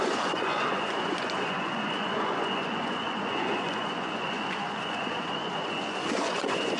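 Dry leaves rustling and crackling under someone moving close to the ground, in a short burst at the start and again near the end, over a steady outdoor hiss with a faint, steady high-pitched tone.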